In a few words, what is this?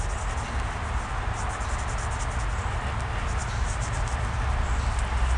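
cloth rubbing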